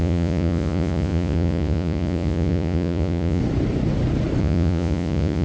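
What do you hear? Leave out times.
Steady low mechanical drone of running machinery, even in level throughout, with no distinct knocks or clanks standing out.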